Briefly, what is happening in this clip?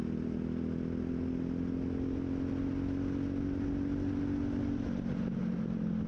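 Briggs & Stratton LO206 single-cylinder four-stroke kart engine running hard at race pace.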